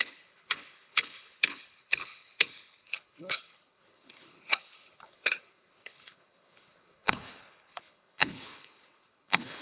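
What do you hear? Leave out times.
Poll of a five-pound axe driving plastic felling wedges into the back cut of a standing pine.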